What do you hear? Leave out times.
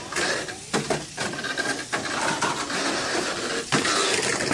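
Tamiya Mini 4WD cars running laps on a plastic track: the small motors and gears whir steadily, with rapid clicking and clattering as the rollers and tyres hit the lane walls and track joints.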